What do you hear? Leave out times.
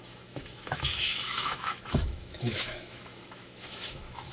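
Wooden spatula stirring and scraping thick semolina fufu in a glass bowl.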